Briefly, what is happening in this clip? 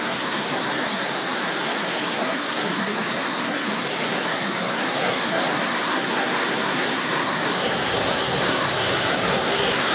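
Water rushing steadily down a sloping rock face in a small waterfall cascade, growing gradually louder.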